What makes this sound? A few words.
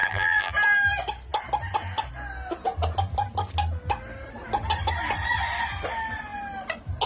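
rooster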